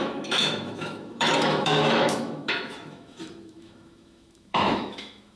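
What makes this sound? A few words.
stove plates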